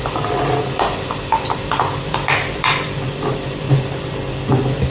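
Scattered light clicks and knocks of a wooden spatula against a nonstick frying pan as chopped onion is tipped in and stirred, most of them in the first three seconds, over a faint steady hum.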